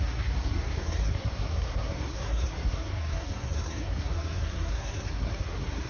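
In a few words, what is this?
insect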